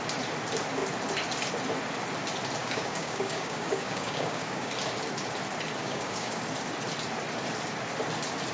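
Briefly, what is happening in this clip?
Steady rain: a dense, even hiss with many individual drops ticking close by at irregular moments.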